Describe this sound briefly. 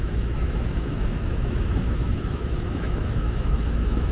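Night insects, crickets, chirping steadily as a dense high pulsing trill, over a low rumble.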